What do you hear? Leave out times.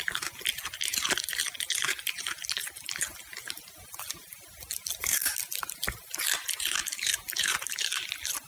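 Italian greyhound crunching and chewing a raw carrot stick.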